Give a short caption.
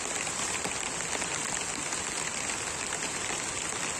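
Steady rain falling on leaves and undergrowth: an even hiss with many small drop impacts.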